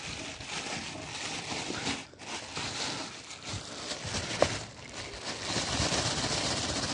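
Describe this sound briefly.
Cats chewing and crunching raw whole fish.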